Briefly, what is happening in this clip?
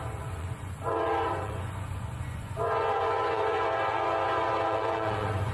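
An approaching CSX freight locomotive's multi-note air horn sounding long and short blasts in the grade-crossing pattern, repeated several times.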